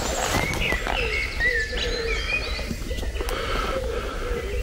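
Woodland songbirds singing, several short chirping and trilling phrases overlapping. A few footsteps snap twigs on the forest floor in the first second, with one more click a little past the middle.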